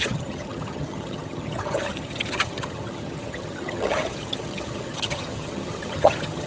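Rubber boots wading through a shallow creek, each slow step sloshing and splashing in the water.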